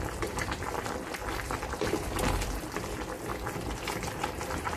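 Thick soy-based braising sauce of Korean braised beef short ribs bubbling in a stainless pan, a faint run of many small irregular pops, with a wooden spoon moving through the stew.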